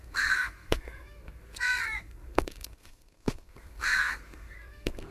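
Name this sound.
crow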